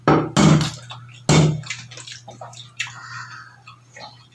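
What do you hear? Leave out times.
Balut eggshell being cracked and peeled by hand: irregular small crackles and clicks of shell breaking away.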